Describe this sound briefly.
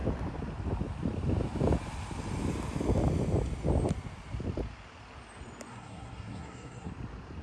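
School bus engine running as the bus pulls up and stops.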